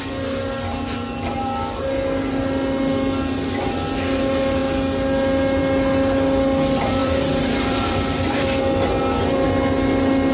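Flow Mach 2 CNC waterjet running: a steady machine hum with several held tones, and a high hiss that comes on for about two seconds and drops out again, roughly every three and a half seconds.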